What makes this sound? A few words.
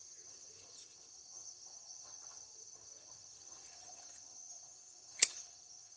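scissors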